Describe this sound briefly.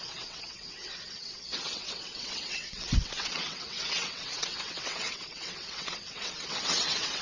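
Dry leaf litter rustling as gloved hands dig out and pick a cluster of termite mushrooms, over a steady high insect chorus.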